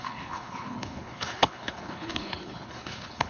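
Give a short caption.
Footsteps and handling noises: a scattered series of sharp taps and knocks as people walk across a stage floor and settle at a wooden lectern.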